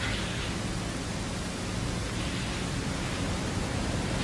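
Steady hiss of background noise with a faint low hum underneath, and a few faint short sounds over it.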